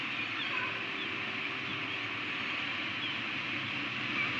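A steady rushing noise, with a few faint, short high chirps scattered through it: peregrine falcon chicks cheeping while being fed at the nest.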